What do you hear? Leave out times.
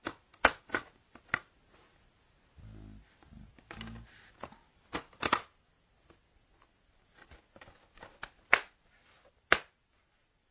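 Sharp plastic clicks and snaps of a DVD case being handled.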